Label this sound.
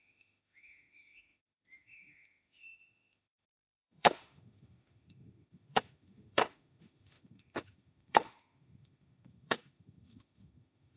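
hatchet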